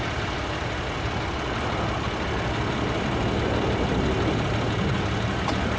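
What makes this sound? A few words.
traffic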